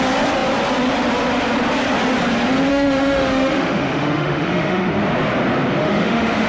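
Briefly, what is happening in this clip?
A pack of midget race cars at racing speed, many engines blending into one loud, continuous drone whose pitches waver up and down as the cars go through the corners.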